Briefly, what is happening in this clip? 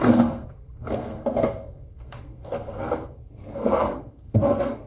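A hairbrush pulled again and again through long wig hair.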